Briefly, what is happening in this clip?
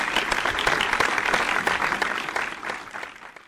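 Audience applauding.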